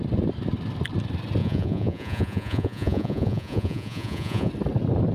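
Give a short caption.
Motorcycle running steadily as it rides along a road, with wind rumbling irregularly on the microphone.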